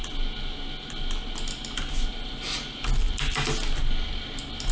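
Computer keyboard typing: scattered separate keystrokes and clicks as dimension values are entered, over a low background hum.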